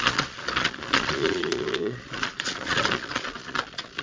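Plastic food packaging being handled: a run of small clicks and crinkles, with a short steady hum about one and a half seconds in.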